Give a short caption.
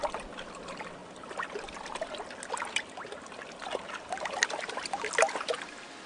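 Water trickling, with many small irregular drips and splashes.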